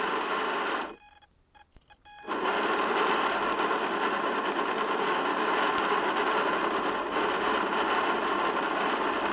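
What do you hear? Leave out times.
Small boat motor running steadily, with a faint whine in a loud, even rushing noise.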